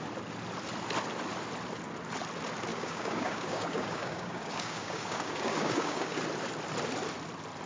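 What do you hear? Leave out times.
Lake water splashing as a person wades and swims through it, over a steady wash of waves. A few sharper splashes stand out.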